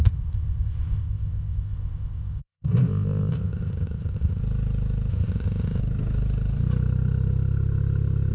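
Hyundai i20 N's 1.6-litre turbocharged four-cylinder engine idling steadily, first from inside the cabin. After a brief cut it is heard at the exhaust tip, its revs flaring up briefly and settling back to idle, which runs a little louder from about six and a half seconds in.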